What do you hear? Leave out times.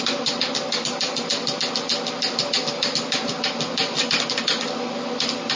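A cat's paws tapping quickly on a hard plastic surface.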